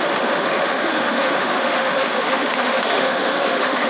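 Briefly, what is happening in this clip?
Boat motor running steadily with a high, even buzz that sounds like a fly.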